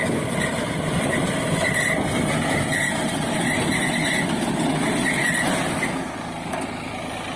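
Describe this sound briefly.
New Holland 3230 tractor's three-cylinder diesel running under load while its red front-mounted reaper cuts dry crop.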